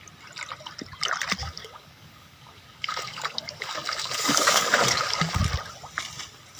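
A hooked fish splashing and thrashing at the water's surface close to the bank, in irregular bursts: a short one early and a longer, louder one from about two and a half to six seconds in.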